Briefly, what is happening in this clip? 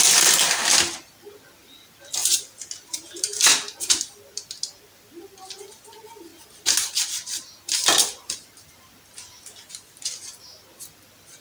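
A kitchen knife slicing through a log of soft biscuit dough on parchment paper, with faint paper rustling and a few sharp taps of the blade against the counter.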